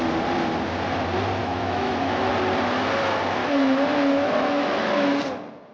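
Rock bouncer buggy's engine revving hard as it climbs a dirt hill, its pitch rising and falling with the throttle; the sound cuts off suddenly near the end.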